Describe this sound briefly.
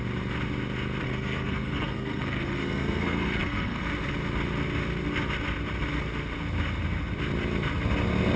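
KTM motorcycle's engine running under way, with a steady rush of wind noise over the microphone.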